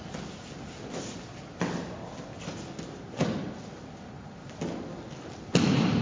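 A few dull thuds of bare feet and bodies on padded gym mats during a martial-arts throw. The loudest, longest thump comes near the end, as a body lands on the mat.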